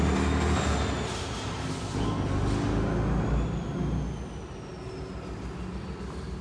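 A road vehicle passing by: it starts loud, then fades over a few seconds while its pitch slowly sinks.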